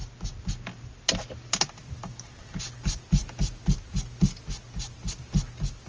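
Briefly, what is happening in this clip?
Small ink blending tool dabbed and swiped over and over onto a paper piece, applying Distress ink.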